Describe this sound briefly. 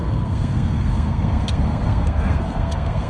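A steady low rumble with a few faint clicks scattered through it.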